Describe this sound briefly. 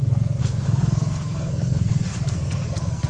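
A vehicle engine running, a loud, steady low rumble.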